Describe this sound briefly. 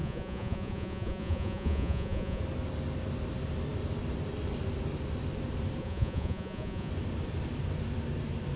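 Cabin noise of a moving 2020 Gillig BRT 40-foot transit bus: a steady low engine and road rumble with a steady whine running through it and light rattles.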